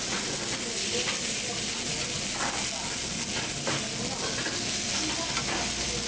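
Thick slices of pork belly, kimchi and bean sprouts sizzling steadily on a hot griddle plate over a gas flame, with a couple of faint clicks about halfway through.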